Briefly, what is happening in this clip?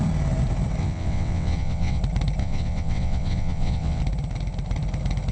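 Harley-Davidson 883 Evolution V-twin motorcycle engine being started: two switch clicks, a brief starter whir.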